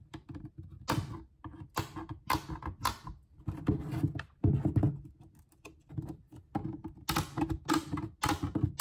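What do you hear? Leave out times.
Flathead screwdriver prying at the edge of a hard plastic CGC comic slab, giving irregular sharp plastic clicks and snaps.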